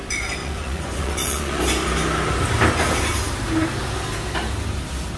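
Low steady rumble of road traffic, with a few light clicks and clinks of tableware.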